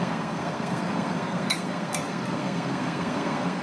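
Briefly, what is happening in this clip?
Steady hum of a kitchen fan or ventilation.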